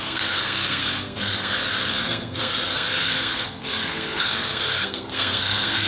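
Aerosol can of Dupli-Color automotive spray paint hissing in about six passes, each roughly a second long with brief breaks between, as a coat of white paint is sprayed on.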